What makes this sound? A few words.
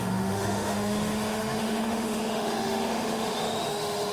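race car engine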